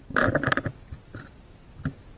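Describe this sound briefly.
A cat bumping and rubbing against a small action camera on the ground, making irregular knocks and scraping right at the microphone.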